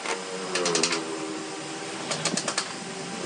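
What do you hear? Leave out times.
Cordless drill-driver driving screws into pine pallet slats: a series of short bursts, each a rapid clatter as the motor spins up and winds down.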